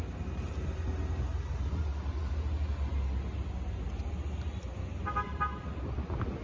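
Wind buffeting the microphone over street traffic, a heavy uneven rumble, with a short vehicle horn toot about five seconds in.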